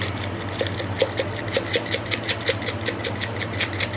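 Dried onion flakes rattling in a plastic jar as it is shaken over a bowl: a rapid, even run of light clicks, about five a second.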